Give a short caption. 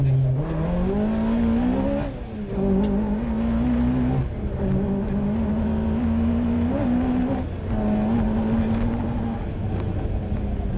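Rally car's engine heard from inside the cabin, driven hard: the pitch climbs through the gears with brief breaks at each upshift, and several times falls away and picks up again as the car slows for corners and accelerates out.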